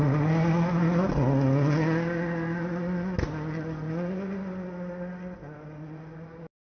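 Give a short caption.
A turbocharged World Rally Car engine approaches on a gravel stage, getting steadily louder.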